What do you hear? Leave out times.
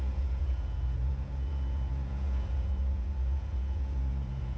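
Small ride-on compaction roller running while it compacts base rock.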